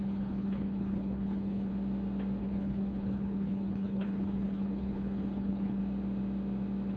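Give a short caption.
Komatsu PC120 excavator's diesel engine running at a steady, even pitch, heard from inside the operator's cab, with a few faint clicks.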